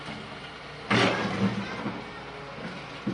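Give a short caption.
Tracked hydraulic excavator's diesel engine running steadily while its bucket works a heap of demolition rubble of broken bricks and concrete.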